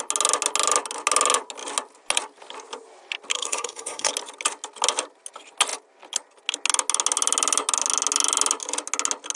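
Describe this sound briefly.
Claw hammer striking a wooden board in quick runs of sharp taps with short pauses between, denting the wood surface.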